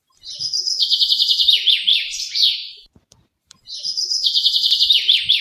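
A small songbird singing the same phrase twice: a fast, high trill that ends in a few quick falling notes.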